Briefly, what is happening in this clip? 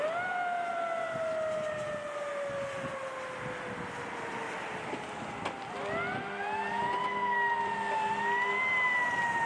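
Fire truck siren sounding on an emergency run.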